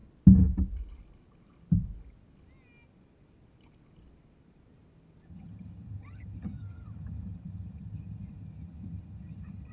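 Canoe on the water, heard through a camera suction-cupped to its hull: two loud thumps about a second and a half apart near the start, then quiet water and hull noise with a few faint chirps.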